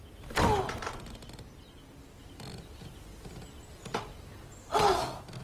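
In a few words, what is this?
woman's voice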